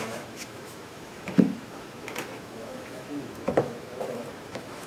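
Books being slid along a bookshelf by hand and a paperback pushed in among them: a faint rustle of covers with about three short knocks.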